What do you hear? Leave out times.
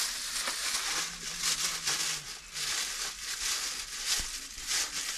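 Irregular crunching and crackling, like something brittle being crushed, with many short uneven strokes.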